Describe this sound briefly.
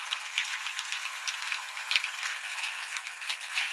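Metal meat grinder running with a continuous dense metallic rattle and clatter, full of small clicks, while socks are fed through it to be shredded.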